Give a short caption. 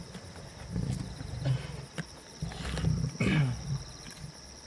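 Lions feeding on a kill, growling in several low rumbling bouts, with scattered sharp clicks among them.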